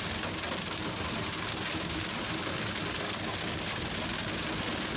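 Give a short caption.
John Deere tractor engine running steadily under load while it drives a PTO stalk chopper through dry cornstalks.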